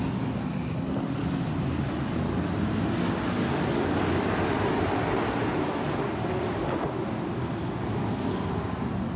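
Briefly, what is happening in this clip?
Dirt-track pro stock race cars running on the oval.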